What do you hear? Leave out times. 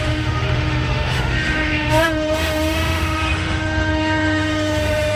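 Feilun FT007 RC speed boat's small brushed electric motor whining steadily as the boat runs tight circles on the water.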